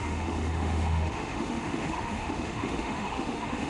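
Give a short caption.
Indian Railways LHB passenger coaches rolling past close by, wheels clattering on the rails.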